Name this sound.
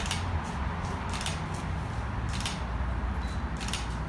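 camera shutter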